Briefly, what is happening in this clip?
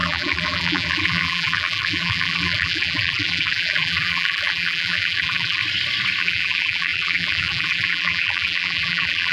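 Fish pieces frying in hot oil in a wok.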